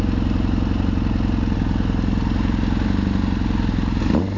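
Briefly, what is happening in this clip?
A faint steady whine.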